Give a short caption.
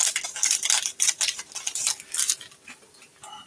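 Wrapper of a hockey trading card pack torn open by hand: a dense crackling rustle.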